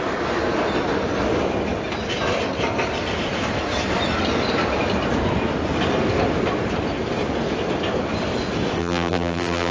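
Container freight train wagons rolling past, a steady rumble of steel wheels on rail with a few clicks over the rail joints.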